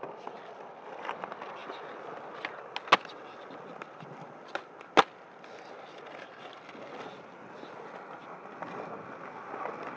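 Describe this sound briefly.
Skateboard wheels rolling on smooth concrete with a steady gritty hiss, broken by sharp wooden clacks of the board popping and landing.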